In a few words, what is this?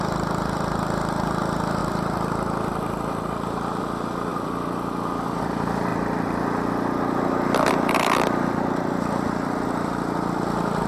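snowblower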